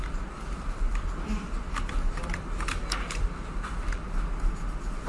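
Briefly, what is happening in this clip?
Irregular clicks of computer keyboard keys and mouse buttons, a dozen or so scattered taps, some in quick pairs, over a steady low hum.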